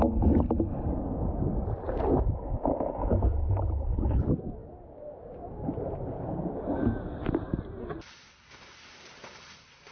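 Water splashing and sloshing as an Asian elephant moves and plays in a pool, a heavy low churning with several sharper splashes. About eight and a half seconds in it cuts off suddenly to a much quieter, even hiss.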